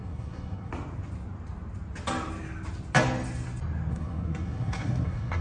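Metal knocks and clunks from a manual transmission being worked up into place under the car on a screw-type transmission jack, the loudest a sharp clunk about two and a half seconds in.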